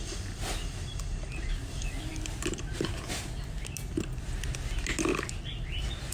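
Small clicks and knocks of a lipstick tube, a perfume bottle and their cardboard gift box being handled, with the loudest cluster of clicks about four and a half seconds in.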